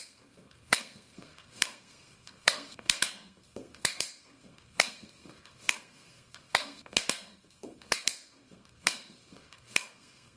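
A series of sharp clicks, about twenty in all, spaced unevenly at roughly one to two a second.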